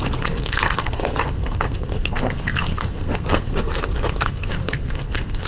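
Close-miked wet chewing of a mouthful of soy-sauce-marinated salmon sashimi: a steady run of small mouth clicks and smacks, with one louder smack about half a second in.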